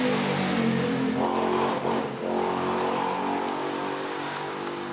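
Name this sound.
vehicle engine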